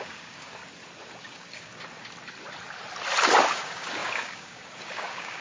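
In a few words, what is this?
waves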